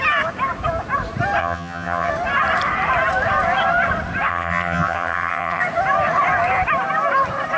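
A pack of beagles baying on a rabbit's trail, many overlapping voices crying at once; the chorus thickens about two seconds in. The pack is on the scent, running the rabbit.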